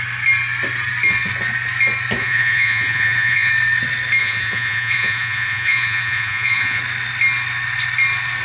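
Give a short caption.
Sound decoder of an N scale BNSF diesel model (Atlas Gold Series with ESU LokSound) playing through its tiny speaker.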